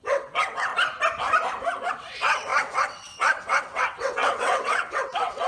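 A dog barking over and over, two or three barks a second, starting just after the opening moment.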